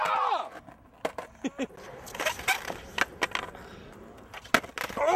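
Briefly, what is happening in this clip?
Skateboard on concrete: wheels rolling, trucks grinding along a concrete ledge, and a string of sharp clacks from tail pops and landings. A few voices call out in between.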